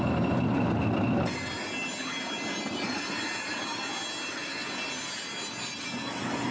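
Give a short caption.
Diesel switcher locomotive No. 1256 sounds its multi-note horn in several blasts.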